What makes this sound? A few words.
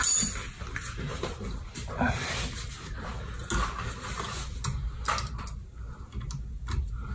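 hand tools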